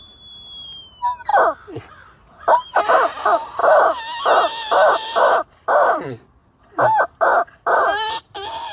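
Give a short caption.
Rubber screaming chicken toy squeezed over and over.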